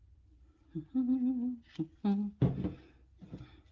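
A voice hums a short wavering phrase for about a second, then makes a few brief vocal sounds ending in a short laugh.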